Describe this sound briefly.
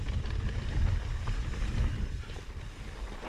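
Wind buffeting the microphone over a Trek Fuel EX 8 mountain bike rolling down a dirt trail, its tyres and frame rattling with small knocks.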